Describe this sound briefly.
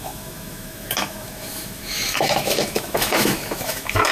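A few light clicks and taps of a plastic cup being handled.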